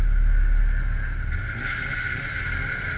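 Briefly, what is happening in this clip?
Snowmobile engine running under way.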